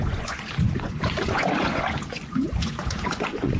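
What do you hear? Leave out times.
Small waves lapping against a rocky lake shoreline: soft, irregular splashes and trickles.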